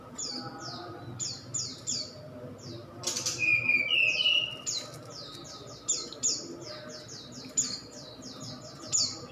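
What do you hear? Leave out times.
Caged brown-chested jungle flycatcher (sikatan rimba dada coklat) singing.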